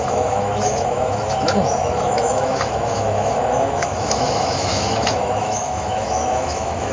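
Steady drone of insects, with faint bird chirps and a few sharp clicks scattered through it.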